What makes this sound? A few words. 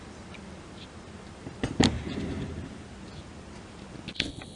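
zoom motor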